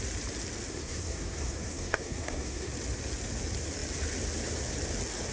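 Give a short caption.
Steady hiss of wind and falling snow in a pine woods.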